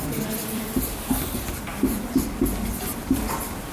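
Marker writing on a whiteboard, a run of short, irregular strokes and taps as letters are drawn.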